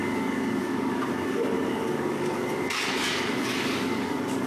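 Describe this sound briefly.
Daub Slim vacuum dough divider running, its built-in vacuum pump giving a steady hum with a few fixed tones.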